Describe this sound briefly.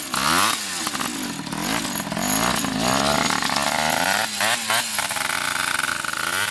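Small two-stroke go-kart engine, a Suzuki PV bored out to 74cc, revving up and down as the kart drives.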